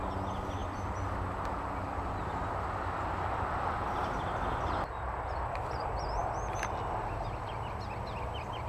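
Small birds chirping in short repeated phrases over a steady rushing background noise; the background drops a little and changes character at an abrupt cut a little past halfway.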